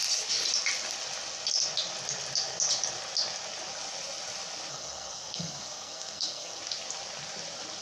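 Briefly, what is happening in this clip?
Besan-battered pumpkin slices (kumror chop) deep-frying in hot oil.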